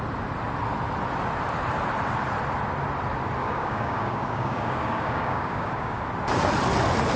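Steady city street traffic: a hum of car engines and road noise. About six and a half seconds in it switches abruptly to a louder street ambience with more hiss.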